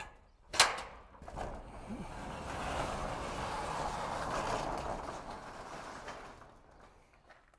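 Metal roll-up shop door being opened: a sharp metallic clack about half a second in, then the steel door running up for about five seconds with a steady rumbling noise that slowly fades.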